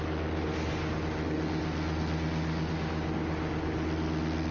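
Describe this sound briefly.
Paramotor engine and propeller running steadily in flight: a loud, even drone of unchanging pitch, with wind rushing past.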